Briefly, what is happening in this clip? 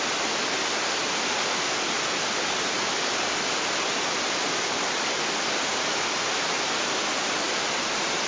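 A small waterfall cascading over rock slabs in a steady rush of water.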